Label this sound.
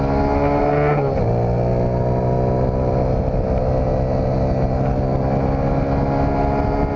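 dirt bike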